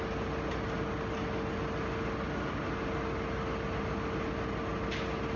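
Steady drone of ship's engine-room machinery with a constant mid-pitched hum, and a couple of short clicks, one about a second in and another about four and a half seconds in.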